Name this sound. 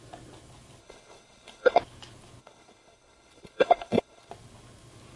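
sound effect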